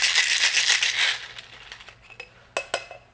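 Ice rattling hard inside a metal cocktail shaker being shaken fast, for about a second and a half before it stops. Two sharp knocks follow near the end.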